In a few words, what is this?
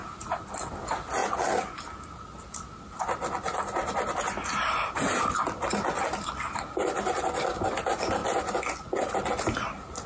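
comb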